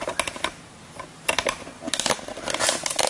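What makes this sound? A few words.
clicks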